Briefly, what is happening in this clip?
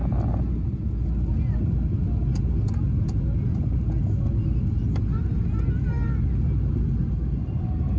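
Jet airliner cabin noise heard from a window seat over the wing: a loud, steady low rumble of engines and rushing air during the descent. Faint voices are heard now and then under it.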